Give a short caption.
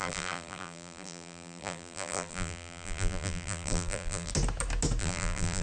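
A few scattered clicks.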